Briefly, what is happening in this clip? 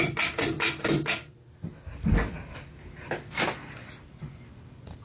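Litex Vortex hugger ceiling fan's pull chain and pull-chain switch clicking.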